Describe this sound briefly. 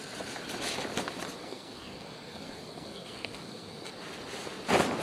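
Basha tarp rustling and crinkling as sticks are slid up under it to prop the sagging roof, in two spells.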